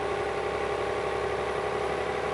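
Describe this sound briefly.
Volvo B12B coach's DH12E 12-litre six-cylinder diesel idling steadily.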